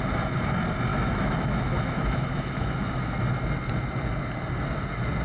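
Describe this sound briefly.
Honda CBR250R's single-cylinder engine running on its stock exhaust while riding in rain, under steady wind rush on the microphone and hiss from the wet road.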